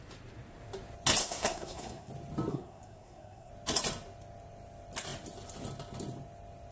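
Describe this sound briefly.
Irregular clicks and knocks of things being handled.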